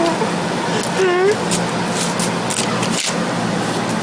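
A toddler's short, high-pitched wordless squeals: one right at the start and a rising-and-falling one about a second in. A few light clicks from his sandal steps on asphalt follow.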